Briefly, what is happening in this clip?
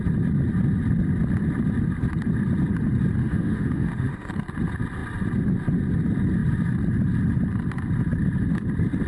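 Adventure motorcycle's engine running steadily under way.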